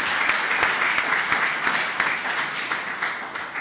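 Audience applauding: a dense patter of many hands clapping, tapering off near the end.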